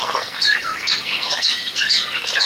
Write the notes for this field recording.
made during a late May night time field recording excursion to the Rapina Polder